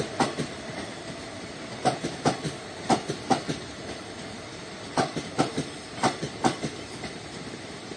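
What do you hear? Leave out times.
WAP-4 electric locomotive hauling an express passenger train past at a station.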